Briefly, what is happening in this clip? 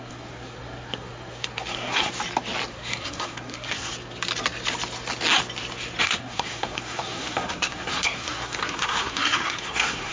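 Handling of a scuba harness's nylon webbing and metal hardware while a tri-glide is worked back onto the strap: scattered light clinks and rustling.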